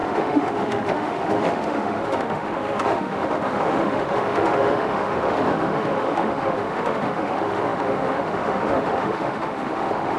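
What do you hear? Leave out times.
Heavy rain drumming on the roof and windows of a small Citroën C15 van, heard from inside the cabin: a steady, dense hiss of many small drop taps.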